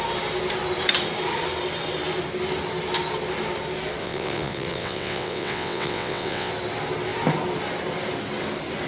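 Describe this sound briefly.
Scattered metallic clinks and knocks from steel bolts and a stationary cutter blade being handled and seated in a steel machine frame, over a steady machinery hum with a faint high whine.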